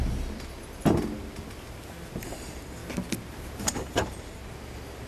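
Handling noise: two dull thumps, then several light clicks and taps, as steel bamboo-rod planing forms are moved into place on a table.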